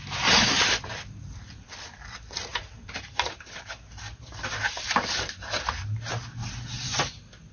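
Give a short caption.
Scissors snipping through a sheet of patterned paper, with the paper rustling and crinkling as it is turned and handled. Quiet, irregular snips and rustles.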